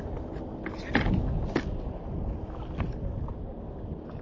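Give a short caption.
Wind rumbling on the microphone and water moving around a fishing paddleboard at sea.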